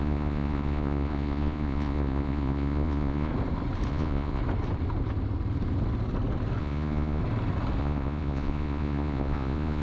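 Royal Enfield Himalayan's single-cylinder engine running at a steady cruise on a rough, dusty road, with wind noise over the camera microphone.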